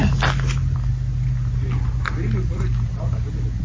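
Portable 12-volt air compressor running with a steady hum, inflating air mattresses.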